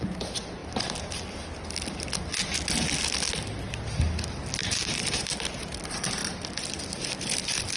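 Plastic bubble-lined poly mailer being torn open and handled, crinkling and crackling with irregular sharp snaps, thickest through the middle, with a dull bump about three and a half seconds in.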